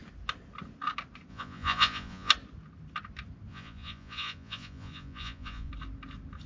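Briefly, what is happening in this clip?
Scattered light clicks and rubbing of hand work on the oil drain plug and the oil pan's drain-hole sealing surface, being wiped clean with a rag.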